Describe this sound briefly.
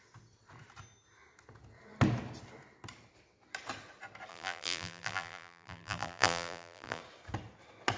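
Handling noise of a laptop's drive caddy and plastic drive-bay cover being fitted: scattered clicks, knocks and rubbing.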